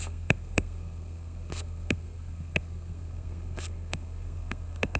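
Stylus tip tapping and clicking on a tablet's glass screen while handwriting, about ten short, sharp clicks at uneven intervals over a low steady hum.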